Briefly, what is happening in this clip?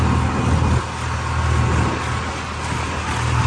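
Swaraj 963 4WD tractor's diesel engine running as it drives, heard from the driver's seat.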